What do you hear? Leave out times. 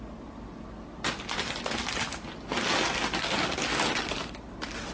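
Plastic bags and packaging crinkling and rustling as items are handled and lifted out of a bag.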